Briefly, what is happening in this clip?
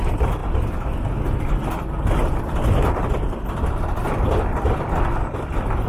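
Steady road noise of a moving vehicle on a rough dirt road, heard from inside the vehicle: engine and tyre rumble with a continuous low noise.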